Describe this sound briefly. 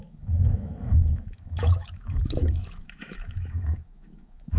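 Underwater water noise in shallow sea, heard through a camera housing.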